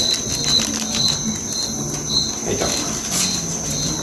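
Crickets chirping: a steady high trill with a short chirp repeating about twice a second. A few faint clicks can be heard over it.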